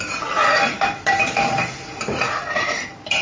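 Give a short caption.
Metal ladle stirring milk and vermicelli in a metal saucepan, scraping round the pan and knocking against its sides with several ringing clinks.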